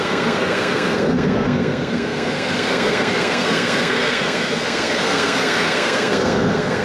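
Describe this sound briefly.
EP07 electric locomotive pulling a passenger train away from the platform.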